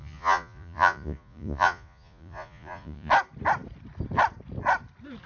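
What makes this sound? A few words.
dog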